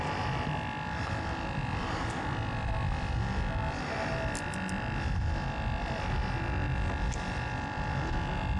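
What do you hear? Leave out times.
Wind rumbling on the microphone over a faint steady hum.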